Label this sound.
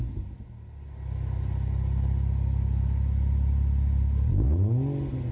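car exhaust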